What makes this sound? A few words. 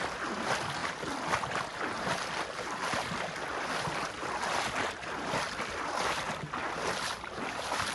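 river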